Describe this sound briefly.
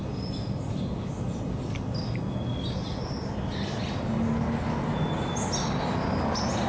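Small birds chirping in short, scattered calls over a steady low hum of distant traffic.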